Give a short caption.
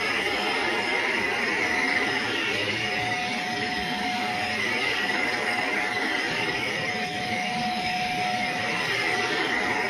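Shark upright vacuum cleaner running on carpet.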